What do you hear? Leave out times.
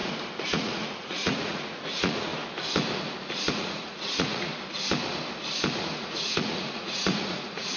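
A rubber medicine ball thrown down hard against a hard floor and caught, over and over.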